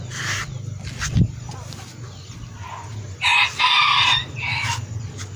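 A rooster crowing once, a call of about a second starting about three and a half seconds in and the loudest thing here. A short dull thump comes a little after one second.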